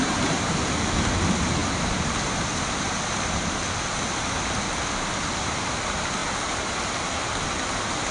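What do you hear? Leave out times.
Steady rain and wind through trees, an even hiss.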